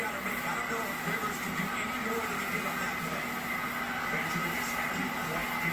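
Steady hum of an aquarium air pump and filter running, with faint, muffled voices from a television underneath.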